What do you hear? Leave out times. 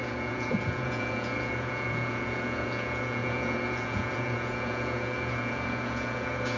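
Dough mixer motor running steadily with a hum, mixing the wet ingredients of a donut dough. A few short knocks and thumps come through.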